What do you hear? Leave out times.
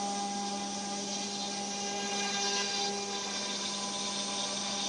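ATC CNC router spindle running steadily with a high whine while its bit cuts a raised panel into a wooden board.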